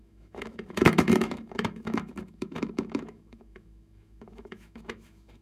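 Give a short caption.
Hands handling hard plastic.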